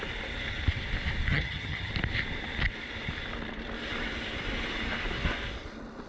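Mountain bike rolling over dirt trail: steady wind rush on the microphone and tyre rumble, with several sharp knocks and rattles as the bike hits bumps, most between about a half and two and a half seconds in.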